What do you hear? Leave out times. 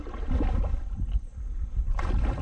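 Kayak paddle strokes dipping and splashing in the water, several uneven strokes, over a steady low rumble of wind on the microphone.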